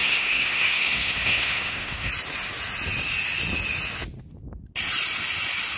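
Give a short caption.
Blue-Point gravity-fed blast gun hissing steadily as compressed air drives abrasive into the combustion chamber of a Ducati 900SS aluminium cylinder head.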